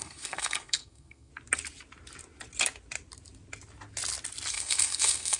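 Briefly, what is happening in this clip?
Clear plastic packaging crinkling and rustling as a bag strap is unwrapped by hand, with irregular small clicks.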